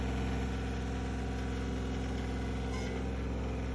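Kioti compact tractor's diesel engine running steadily, heard close up from the driver's seat.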